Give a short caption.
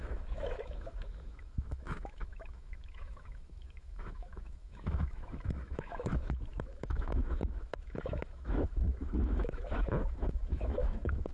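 Stones knocked together underwater.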